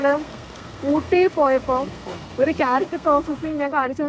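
A woman speaking in short phrases over the steady wash of running water from a small stream and waterfall.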